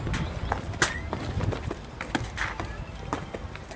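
Footsteps of people stepping down a minibus's door steps onto the ground: a string of irregular knocks, the sharpest about a second in.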